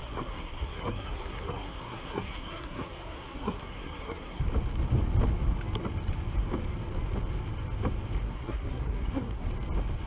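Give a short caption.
Inside a moving car on a wet road.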